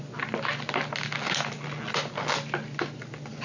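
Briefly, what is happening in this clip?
Clear plastic bag crinkling in irregular crackles as hands work an action figure and its toy belt out of it.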